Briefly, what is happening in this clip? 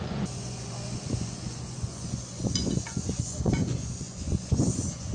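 Steady air hiss, with a run of sharp metal clinks and knocks from a steel tyre bar prying at a truck tyre and its steel rim.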